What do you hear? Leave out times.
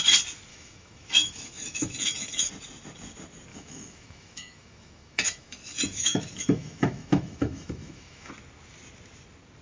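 A board being cut by hand along a marked line: rasping, scraping strokes of a blade in short bursts, with knocks and handling clatter in between.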